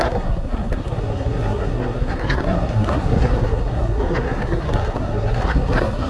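A small motorcycle's engine running at low speed while riding over a rough gravel lane, with wind buffeting the helmet-mounted microphone and scattered knocks and rattles from the bumpy surface.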